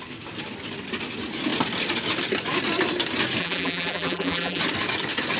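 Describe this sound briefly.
Metal prayer wheels being turned by hand along a wall, a busy run of small metallic clicks and rattles.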